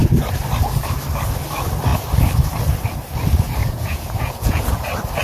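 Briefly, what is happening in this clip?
A dog making soft, short whimpering sounds, scattered and faint, over a low rumble of phone handling noise.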